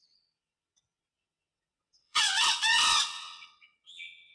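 Male green junglefowl crowing once, a short two-part crow about two seconds in, as used for a lure call. High chirping calls follow near the end.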